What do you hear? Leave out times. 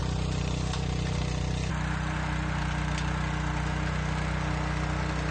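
Earthquake Victory rear-tine tiller's Kohler 196 cc single-cylinder engine running steadily under load as its tines dig through grassy clay-and-sand soil.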